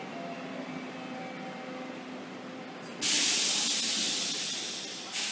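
Korail subway electric train running along a platform, with steady whining tones over its running noise. About two and a half seconds in, a loud hiss cuts in suddenly and slowly fades, and a second hiss starts near the end.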